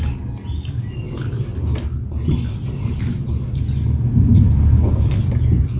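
Someone eating with their fingers: chewing and wet mouth clicks and smacks, with a scatter of short sharp clicks, over a low steady background rumble.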